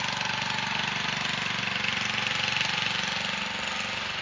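Riding lawn mower engine running steadily as the mower drives across the lawn, a low engine hum with a hiss above it, swelling a little about three seconds in.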